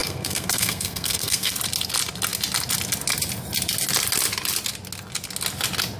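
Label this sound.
paper wrapper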